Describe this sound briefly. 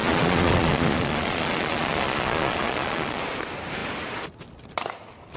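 Building coming down in an explosive demolition. A loud roar of collapsing concrete and falling debris starts suddenly and slowly dies away.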